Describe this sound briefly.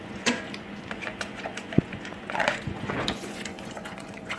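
Wolfdog eating raw deer meat and kibble from a stainless steel bowl: irregular chewing and biting with many sharp clicks, over a steady faint hum.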